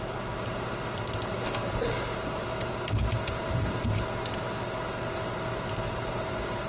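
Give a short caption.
Computer mouse and keyboard clicks, scattered and light, with a few soft low thumps, over a steady faint hum.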